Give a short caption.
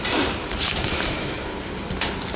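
Sheets of paper rustling as they are handled, with scattered light irregular clicks, in a quiet studio.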